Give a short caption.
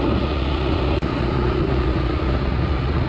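Kawasaki KLR 650's single-cylinder engine running as the motorcycle is ridden.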